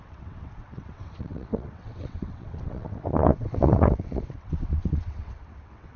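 Wind buffeting the phone's microphone in gusts, rumbling low and loudest a little past the middle.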